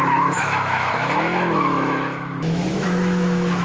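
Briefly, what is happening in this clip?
Subaru Impreza GT's turbocharged flat-four engine revved hard, its pitch rising and falling again and again as the car slides on loose gravel, with tyres scrabbling and skidding.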